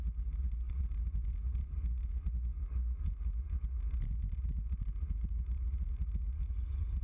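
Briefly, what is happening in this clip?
Wind rushing over the microphone of a camera carried on a road bike descending at speed: a steady, loud low rumble.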